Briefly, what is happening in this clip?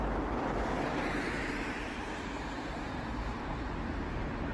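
Street-side rail stop ambience.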